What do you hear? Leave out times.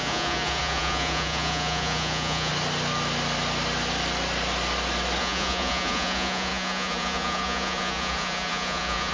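Walk-behind concrete floor grinder running steadily, its grinding head stripping a paint-chip epoxy coating off a concrete garage floor. It makes a constant mechanical hum with a few steady whining tones over the grinding noise.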